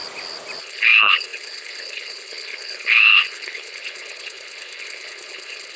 Marais poitevin, France - Swamp calm evening landscape, frog
Entre les champs et les marécages des oiseaux, une grenouille et des insectes.
Between the swamps and the fields, some birds, insect, a frog and a mosquito.
/zoom h4n intern xy mic